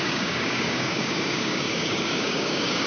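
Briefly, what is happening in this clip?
Kamov Ka-52 helicopter flying low: a steady, loud turbine whine and rotor noise, its pitch drifting slowly as it moves.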